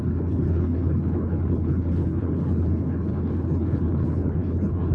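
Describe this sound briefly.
Steady in-flight cabin noise of a Boeing 737-900ER, heard from a main-cabin seat: an even, loud low drone from the engines and the airflow over the fuselage, unchanging throughout.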